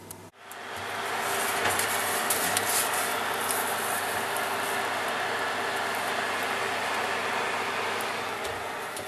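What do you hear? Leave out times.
A kitchen oven running with its door open, a steady even noise, while a framed plastic sheet is put in to heat.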